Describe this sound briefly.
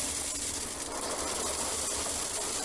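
Washed 3/4-inch crushed stone being poured into a plastic barrel, a steady clatter of many small stones landing on the stone already inside.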